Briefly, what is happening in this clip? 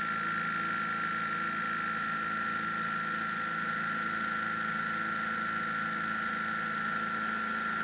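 BMW R1150GS's boxer twin engine running loudly and steadily.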